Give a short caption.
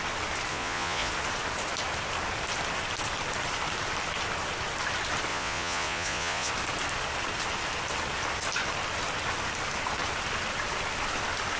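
Heavy rain falling steadily: an even hiss with frequent sharp ticks of individual drops striking a surface.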